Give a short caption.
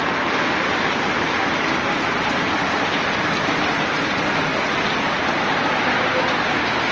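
Heavy rain pouring down onto corrugated roof sheets, a steady, even hiss that does not let up.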